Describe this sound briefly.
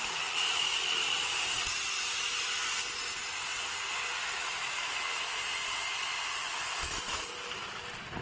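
DeWalt jigsaw sawing through a perforated steel cable tray, a loud steady buzzing cut.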